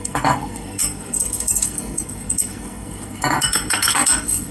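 Scattered light clinks and taps of kitchenware against a steel plate and small bowls, with a quick run of clinks about three and a half seconds in.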